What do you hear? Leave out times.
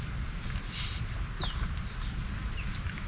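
Birds chirping.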